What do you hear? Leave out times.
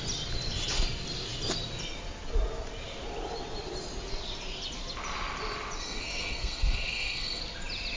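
Small birds chirping and calling in the open air.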